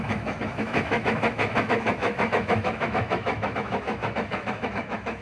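Narrow gauge steam locomotive chuffing as it pulls away with a carriage: quick, even exhaust beats with steam hiss, growing fainter as it moves off.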